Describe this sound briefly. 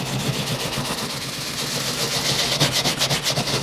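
Stiff-bristled scrub brush scrubbing a cleaner-foamed vinyl dash pad in rapid back-and-forth strokes.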